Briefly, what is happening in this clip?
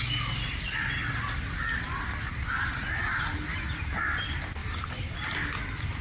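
Birds calling, many short calls one after another, over a low steady rumble.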